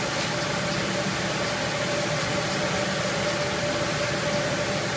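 Steady machine hum with a faint constant whine, unchanging throughout; no knocks or handling sounds stand out.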